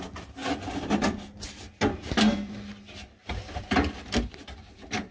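Sheet-metal combustion chamber cover being worked onto a boiler's casing by hand: scraping and rubbing of metal on metal, broken by a series of clanks. The loudest clank comes nearly two and a half seconds in and rings briefly.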